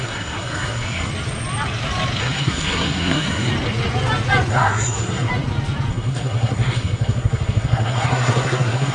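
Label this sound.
jeepney engine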